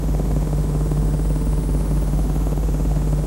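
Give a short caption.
Steady low electrical hum with a faint hiss, unchanging throughout; no other sound.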